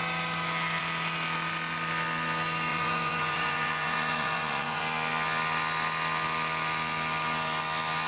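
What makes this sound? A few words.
jointer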